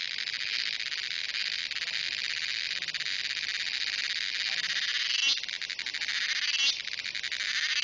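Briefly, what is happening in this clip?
Cricket (Malayalam cheeveed) calling close up with a continuous shrill buzz.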